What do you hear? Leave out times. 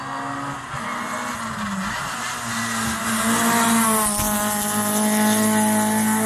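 Racing car engine at high revs approaching and passing close: its note dips briefly at a gear change.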